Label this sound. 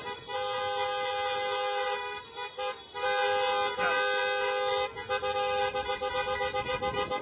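car horn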